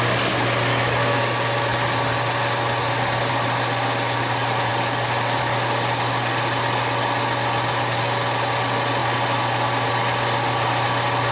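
Metal lathe running with a boring bar cutting the inside of a steel ring: a steady, even machine noise with a low hum. A thin high whine joins about a second in and holds.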